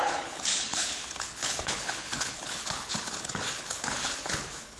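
Muay Thai sparring: irregular thuds and slaps of gloved punches, kicks and bare feet on the mat, the sharpest one right at the start. The fighters grapple into a clinch near the end.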